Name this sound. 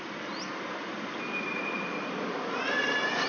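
baby monkey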